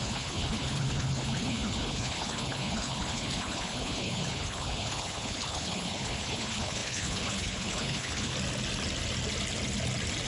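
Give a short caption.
Water pouring and trickling steadily into a small koi pond, an unbroken splashing flow.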